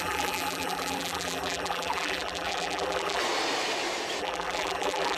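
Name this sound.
train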